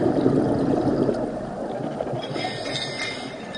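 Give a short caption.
Scuba diver's breathing recorded underwater.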